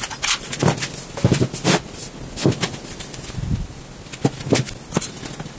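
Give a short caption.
Pin nailer firing pins into MDF panels.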